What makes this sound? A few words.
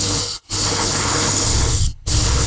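airbrush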